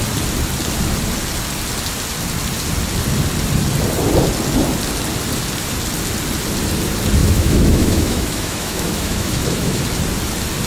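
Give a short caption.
Thunder rolling and rumbling again and again over a steady hiss of rain.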